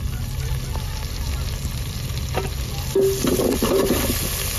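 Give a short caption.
Sliced onions and green vegetables frying in oil in an aluminium pot, sizzling.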